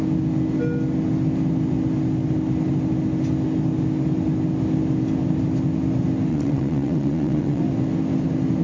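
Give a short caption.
Steady in-flight cabin noise of a Boeing 747-400 airliner: a loud, even drone of engines and airflow with a constant low hum.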